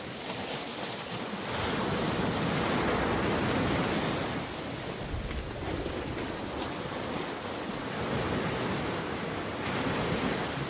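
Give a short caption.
Surf: waves washing in.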